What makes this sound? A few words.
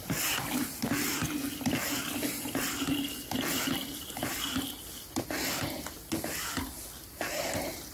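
water filter pump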